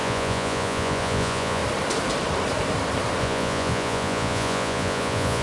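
Steady background hiss of room noise, with a faint tap about two seconds in.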